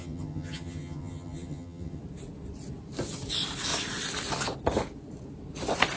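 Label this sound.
paper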